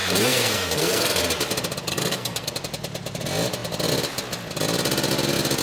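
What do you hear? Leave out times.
Vintage two-stroke scooter engine revving up and down several times.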